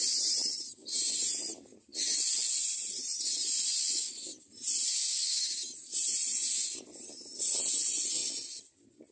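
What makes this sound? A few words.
bird chicks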